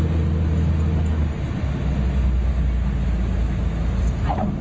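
Cessna 400 Corvallis's turbocharged six-cylinder Continental TSIO-550 engine running steadily, heard inside the cockpit; its note shifts lower about one and a half seconds in. A brief squeak comes near the end.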